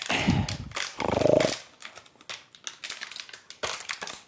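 A dog growling in play twice while tugging on a plastic water bottle, then the bottle crackling and crunching in many quick clicks as she chews it.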